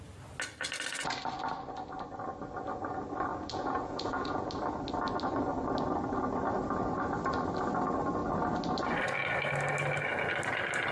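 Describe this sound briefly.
Many glass marbles rolling down wavy grooved wooden tracks.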